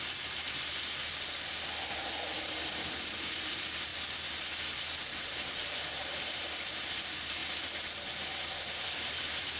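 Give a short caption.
Steady hiss of water spraying from garden watering and falling like rain.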